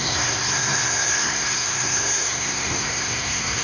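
Air-powered coolant vacuum-fill tool hissing steadily as compressed air runs through it, pulling a vacuum on the drained cooling system, with a high whistle over the hiss for about two seconds in the first half.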